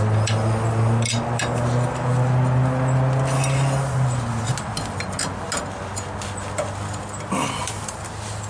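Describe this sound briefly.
A steel wrench clinking and tapping against hydraulic hose fittings as they are tightened, in scattered metallic clicks, over a low steady drone.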